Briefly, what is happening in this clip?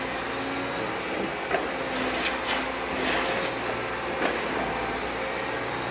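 Liebherr R926 excavator's diesel engine and hydraulics running steadily as the tiltrotator bucket works a dirt slope.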